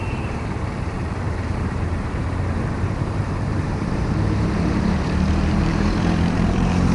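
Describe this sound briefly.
A passing engine.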